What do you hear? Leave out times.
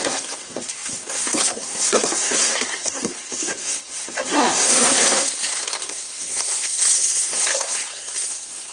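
A kayak being dragged and handled in shallow water at the river's edge.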